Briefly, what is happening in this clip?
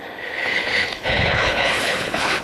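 Soft, noisy breaths and sniffs close to the microphone, from the person holding the camera.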